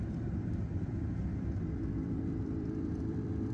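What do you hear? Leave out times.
Airbus A310's turbofan engines spooling up for takeoff, heard from inside the cabin beside the wing.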